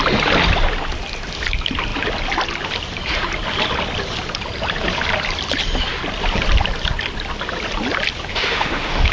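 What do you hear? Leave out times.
Kayak paddle strokes dipping and dripping in calm water, in an irregular rhythm, with a low rumble at times.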